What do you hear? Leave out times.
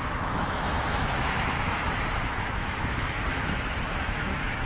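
Wind rushing over the microphone of an action camera carried along on a bicycle, a steady low rumble mixed with tyre noise on the paved trail, swelling a few times.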